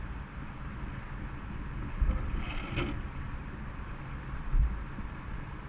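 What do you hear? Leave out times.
River current rushing and lapping steadily around an inflatable boat and a wading man. Several low knocks of the boat and gear come through.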